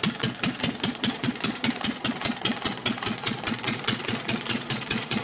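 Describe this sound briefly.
1924 Bernard type D1 single-cylinder stationary petrol engine running steadily, its firing strokes making a fast, even beat.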